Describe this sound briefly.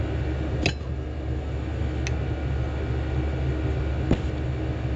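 Steady hum of a shop heater's fan.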